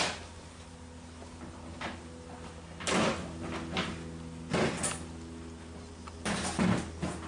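Several dull knocks on a car floor pan covered in foil-faced sound-deadening mat, coming a second or two apart, over a steady low hum.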